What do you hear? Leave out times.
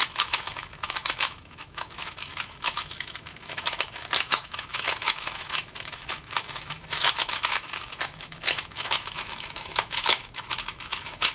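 Plastic 4x4x4 speed cube being turned rapidly during a timed solve: dense runs of clicking and clacking as the layers snap round, in quick bursts with short pauses between them.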